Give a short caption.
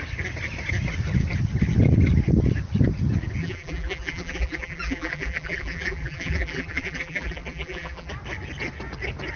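A flock of mallards quacking and chattering, many calls overlapping in a rapid, continuous stream.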